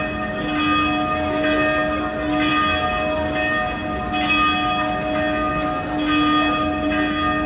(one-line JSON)
{"title": "Stadtkern, Essen, Deutschland - essen, evangelian market church, bells", "date": "2014-04-26 16:00:00", "description": "Vor der evangelischen Marktkirche. Der Klang der vier Uhr Glocken an einem Samstag Nachmittag. Am Ende plus die Stunden Glocke der in der Nähe stehenden Dom Kirche. Im Hintergrund Stimmen und Schritte auf dem Marktplatz.\nIn front of the evangelian market church. The sound of the 4o clock bells - at the end plus the hour bells of the nearby dom church.", "latitude": "51.46", "longitude": "7.01", "altitude": "80", "timezone": "Europe/Berlin"}